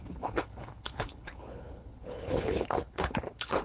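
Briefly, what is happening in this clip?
Close-miked eating: a few long, noisy slurps of Shin Ramyun instant noodles.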